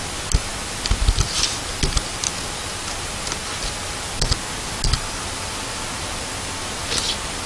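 Computer keyboard being typed on: scattered, irregular keystroke clicks, a few of them sharper than the rest.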